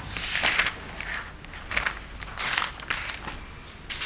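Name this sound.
paper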